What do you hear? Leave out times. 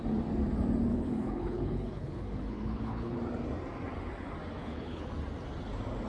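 Road traffic.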